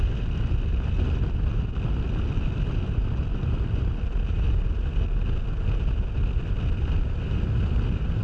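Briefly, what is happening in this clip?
Steady wind rush buffeting a helmet-mounted action camera's microphone at riding speed, over the continuous drone of a Kawasaki Ninja 500R's parallel-twin engine cruising.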